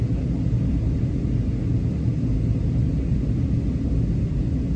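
Steady low rumble inside the cabin of a Boeing 737-800 in flight: its CFM56 jet engines and the rush of air past the fuselage, heard from a window seat.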